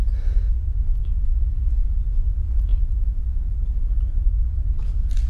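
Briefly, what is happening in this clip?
A steady deep rumble.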